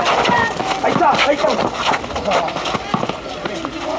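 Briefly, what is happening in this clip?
Basketball players shouting and calling to one another during play on an outdoor court, with scattered knocks of the ball bouncing and shoes striking the pavement.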